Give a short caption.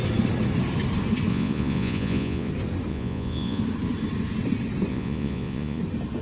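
CN passenger cars rolling past at close range.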